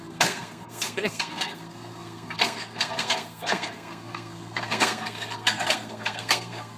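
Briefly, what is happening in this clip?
Volvo EC25 mini excavator's diesel engine running steadily, with repeated irregular metallic clanks and knocks as the bucket and arm work against a large lump of concrete.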